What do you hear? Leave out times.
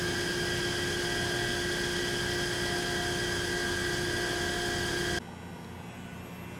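Workshop machine running steadily: a loud whirr with a high whine over a low hum.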